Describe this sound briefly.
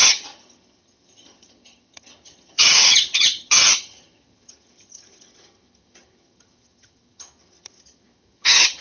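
Indian ringneck parakeet screaming in anger, in loud, harsh, short screeches.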